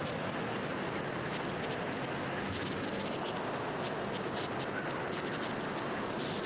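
Strong storm wind and heavy rain: a loud, steady rushing noise.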